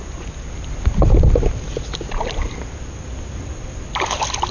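Sounds aboard a small fishing skiff on the water: a low steady rumble, a loud low thump about a second in, and a short hiss near the end.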